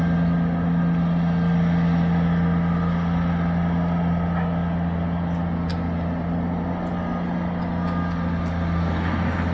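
A steady low mechanical hum holds one unchanging pitch throughout, over a faint outdoor background hiss.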